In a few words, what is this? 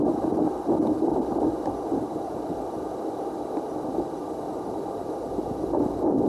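seashore ambience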